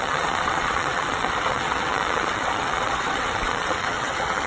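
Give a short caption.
Steady, even rushing noise of outdoor pond-side ambience, with no distinct splash or knock standing out.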